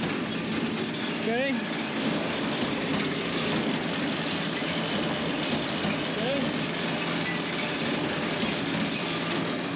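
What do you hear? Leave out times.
John Deere L340 large square baler running off the tractor's PTO: a loud, steady clatter of its driven feeding and pre-chamber mechanism, with a thin high whine running through it.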